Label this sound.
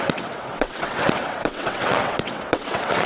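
firework battery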